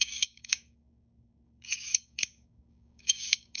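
Reate Exo-M titanium-handled gravity knife worked open and shut again and again, its double-edged blade sliding out and locking, then retracting. It makes sharp metallic clicks in three quick bursts about a second and a half apart.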